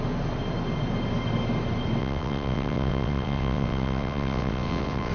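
Keihan limited express train standing at an underground platform: a steady low rumble and hum of its running equipment, with faint steady high whining tones over it.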